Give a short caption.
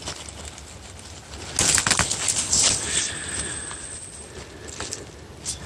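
Dry leaf litter, pine needles and twigs rustling and crackling close to the microphone in irregular bursts with short quiet gaps, as someone moves through forest-floor undergrowth.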